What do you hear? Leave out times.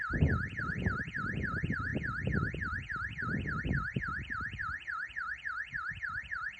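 Clifford 330 X Series car alarm siren triggered and sounding a fast warbling wail.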